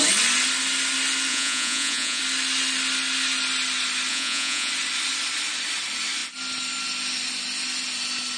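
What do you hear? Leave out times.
Boards and tools handled on a workbench, with a string of sharp knocks and clicks.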